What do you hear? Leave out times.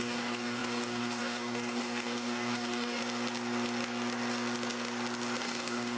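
Shielded metal arc (stick) welding arc burning steadily: a continuous crackling sizzle over a steady hum.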